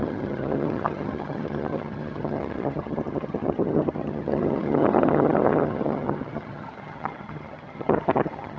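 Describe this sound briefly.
Wind buffeting the microphone of a phone carried on a moving motorcycle on a rough dirt road, with the bike's engine running underneath. The rushing swells into louder gusts several times, and there are a few sharp knocks.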